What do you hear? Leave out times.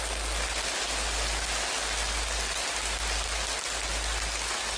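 Steady rain falling, a fine pattering over an even hiss.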